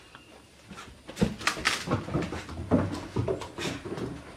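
A dog's short whines and grunts mixed with knocks and footsteps on a wooden porch deck, starting about a second in.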